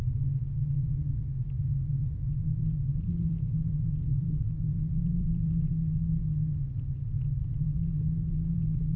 Voverynė, Lithuania, dead oak tree
Strong wind. Old, already dead oak tree. Listening with contact microphones.
Utenos rajono savivaldybė, Utenos apskritis, Lietuva, 6 November 2021, 16:10